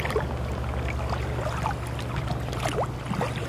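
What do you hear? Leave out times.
Creek water lapping and trickling around a wading angler, broken by short splashes as a hooked trout thrashes at the surface while it is played toward the net. A steady low hum runs underneath.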